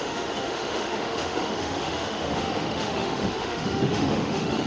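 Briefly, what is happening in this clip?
New York City subway train pulling out of an elevated station.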